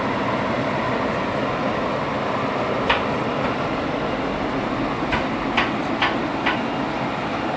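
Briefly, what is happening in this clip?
Scattered light clicks and taps of a metal spoon against a plate and a stainless steel steamer basket as siomai dumplings are set into it one by one, over a steady rushing noise.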